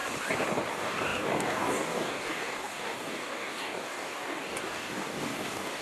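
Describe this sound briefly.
Skis hissing and scraping over packed piste snow, with wind rushing on the microphone.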